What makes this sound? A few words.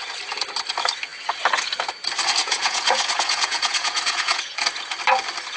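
ratchet wrench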